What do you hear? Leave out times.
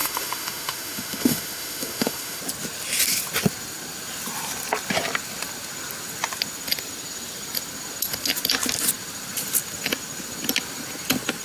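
Irregular light metallic clicks and clinks of small pump parts and tools being handled during work on a pressure-washer pump head.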